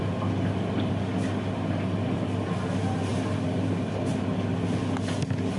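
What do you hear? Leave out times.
Steady droning hum of a commercial kitchen's extractor hood ventilation.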